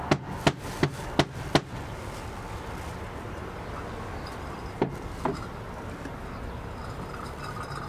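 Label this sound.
knocking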